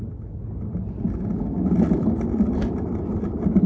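Rumbling and rustling handling noise from the recording phone being picked up and turned, with a run of small clicks and knocks; it swells about a second in.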